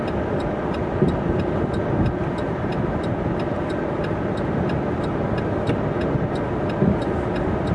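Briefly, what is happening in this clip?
Steady hum of a vehicle running, heard from inside the cab.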